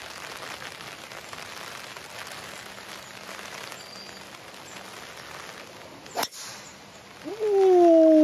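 Rain falling steadily; about two-thirds of the way through, a golf driver strikes the ball off the tee with one sharp crack. About a second later comes a loud, drawn-out vocal cry that slides down in pitch for about a second and a half.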